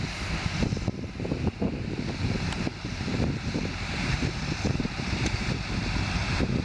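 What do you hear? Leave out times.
Steady low vehicle and engine rumble with wind buffeting the microphone, and a faint steady high whine running above it.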